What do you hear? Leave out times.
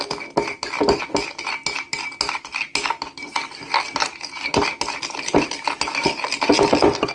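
Three raw eggs being beaten in a bowl with a utensil.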